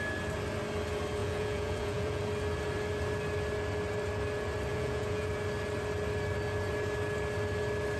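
Plastic film squeezing dryer running steadily: a low mechanical hum with a few constant whining tones, as its screw presses water out of washed plastic film through the perforated barrel.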